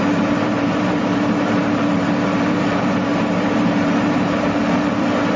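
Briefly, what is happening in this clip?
Gomaco GT-6300 slipform paver's diesel engine running steadily, with a constant droning tone.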